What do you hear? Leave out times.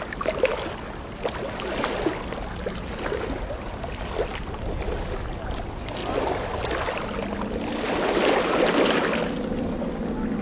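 Wind buffeting the microphone and water lapping.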